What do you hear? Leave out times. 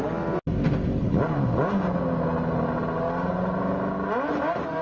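Racing car engine revved hard.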